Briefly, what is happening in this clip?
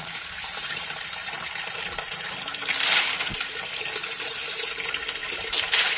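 Running water pouring in a steady stream into a plastic tub, with handfuls of small pebbles dropped into the water making three louder splashes.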